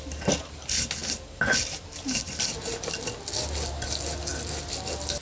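Stone pestle grinding fried peanuts and chilies in a stone mortar (Indonesian ulekan and cobek) to make pecel peanut sauce: irregular knocks and gritty scraping of stone on stone as the ingredients are crushed into a paste.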